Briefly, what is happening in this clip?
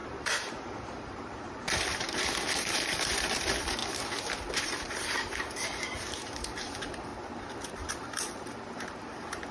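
Brown paper mailer rustling and crinkling as hands open it and pull a plastic-wrapped kit out, in long noisy stretches.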